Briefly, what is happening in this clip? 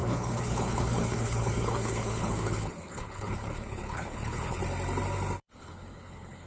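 JCB 3DX backhoe loader's diesel engine working under load while it pushes and lifts soil with its front bucket.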